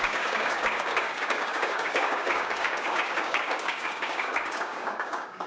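Applause from a small seated audience of a few dozen people, dying away near the end.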